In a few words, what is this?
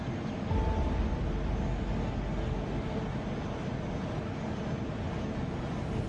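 airliner cockpit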